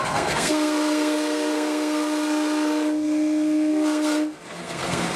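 Diesel locomotive horn on an ex-CN FP9A sounding one long chord of several notes for a grade crossing. It starts about half a second in and stops sharply near the end. A steady rushing noise from the moving train fills the gaps.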